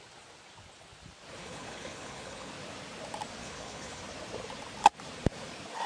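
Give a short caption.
Knife slicing a red chili on a wooden cutting board.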